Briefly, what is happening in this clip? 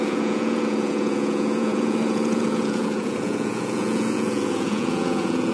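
Maruti Suzuki Zen's G10B petrol engine revving under heavy load while towing a larger SUV. Its pitch rises and falls several times.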